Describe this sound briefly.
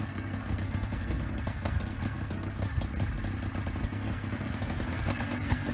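Homemade coaxial helicopter's roughly 60-horsepower engine, fitted with tuned exhausts, running steadily.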